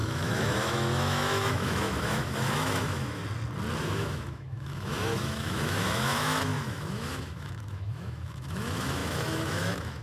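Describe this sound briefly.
Economy-class demolition derby cars' V8 engines revving hard over and over, several at once, their pitch rising and falling as the cars ram and push.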